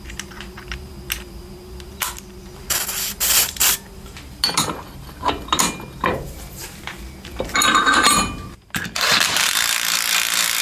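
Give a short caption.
Metal clicks of a drill press chuck being handled.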